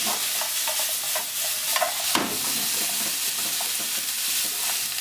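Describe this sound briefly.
Thin-sliced pork and onion sizzling steadily in a frying pan, with wooden chopsticks scraping and clicking against the pan now and then as the meat and onion are stirred.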